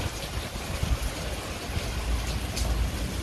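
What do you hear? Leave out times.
Rain and water dripping onto wet, hail-covered ground: a steady hiss with many small drop ticks.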